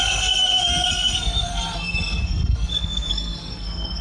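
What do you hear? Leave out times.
Loaded stone wagons of a freight train rolling slowly, their wheels squealing in high, drawn-out tones over a low rumble and repeated knocks of wheels on the rails.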